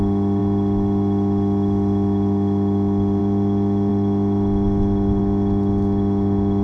Morasko UAM campus, Poznan - transformer and gas tanks
recorded between a big transformer and a few mobile containers attached to the university building. you can hear the transformer on the left side and a hissing sound coming from the containers on the right side (roland r-07)
Poznań, Poland, 24 March 2019, 14:48